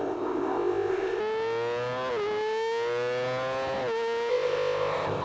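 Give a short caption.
Yamaha R6 inline-four racing motorcycle engine at full race pace, heard onboard.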